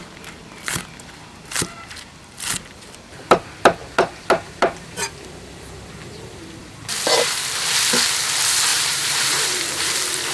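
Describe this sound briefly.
Kitchen knife chopping vegetables on a thick wooden chopping board.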